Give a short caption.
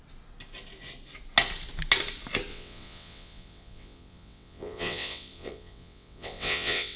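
A screwdriver scraping and clinking against the metal underside of a sidecar mudguard in about four short bursts, tightening the fixing of a mudguard lamp.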